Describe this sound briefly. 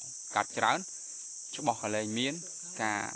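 Steady high-pitched drone of insects, crickets or cicadas, with a man talking over it for most of the time.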